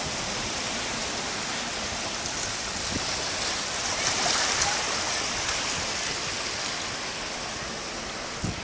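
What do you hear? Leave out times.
Calm sea water lapping and washing at the shoreline, a steady wash of noise, with wind rumble on the microphone.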